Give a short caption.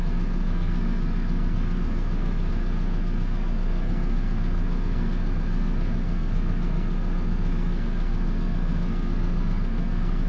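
Backhoe loader's diesel engine idling steadily, heard from the machine itself.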